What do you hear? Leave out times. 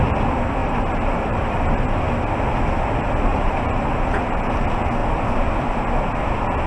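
Mercedes-Benz Citaro G articulated bus cruising at about 45 km/h, its steady engine and tyre noise heard from inside the driver's cab.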